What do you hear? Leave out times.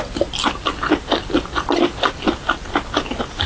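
Close-miked mouth chewing of boiled snail meat.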